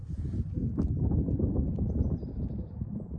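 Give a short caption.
Wind buffeting the microphone: a steady, uneven low rumble.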